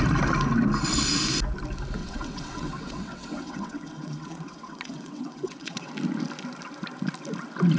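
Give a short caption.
Scuba diver's regulator breathing, recorded underwater.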